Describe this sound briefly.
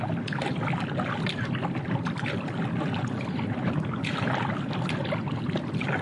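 A packraft being paddled along a calm river: paddle blades dipping and splashing in the water, with water trickling and dripping between the strokes in an irregular stream of small splashes.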